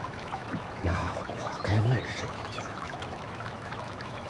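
Steady rushing background noise, like running water, with a couple of short low vocal sounds about a second and two seconds in.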